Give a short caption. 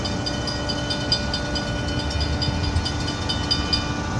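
CSX freight train moving slowly.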